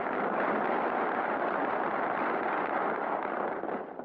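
An audience applauding, a dense round of clapping that dies away near the end.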